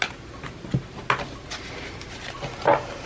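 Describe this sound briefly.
A deck of cards being handled by hand: cards sliding against each other and a scattering of short taps as the deck is shuffled, squared and set down on a cloth.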